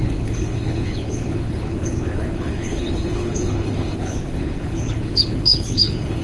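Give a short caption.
Small birds chirping on and off, short high chirps.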